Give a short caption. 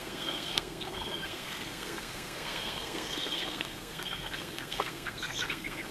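Birds chirping in a marsh.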